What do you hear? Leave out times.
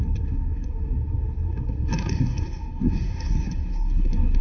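Low, steady rumble of a car running, with a few faint clicks.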